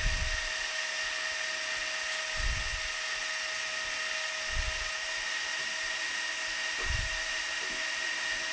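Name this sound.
toy crane motor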